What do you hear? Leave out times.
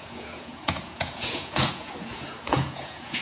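Typing on a computer keyboard: irregular keystrokes with short pauses between bursts.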